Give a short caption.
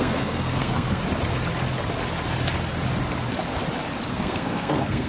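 Wind buffeting the microphone over choppy open water, with waves splashing and a low steady hum underneath.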